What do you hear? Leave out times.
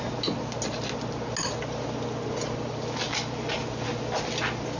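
A few sharp clinks of a metal spoon against a glass mixing bowl while soft bread dough is stirred.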